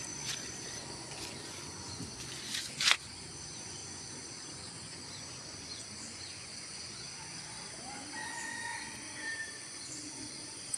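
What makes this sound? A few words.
rooster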